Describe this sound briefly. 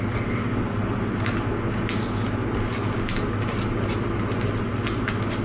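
Hot glue being worked into a carpet seam with an electric glue gun's tip and a plastic brush handle: irregular scraping, crackling and small clicks, over a steady low hum.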